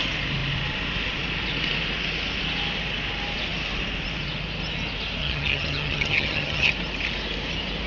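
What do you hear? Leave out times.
Open-air ambience.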